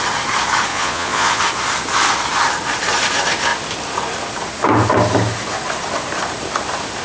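Hands rubbing wax into a leather knife sheath: faint, uneven scratchy rubbing, with one sharp knock about five seconds in.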